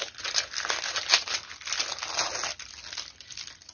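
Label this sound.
plastic wrapper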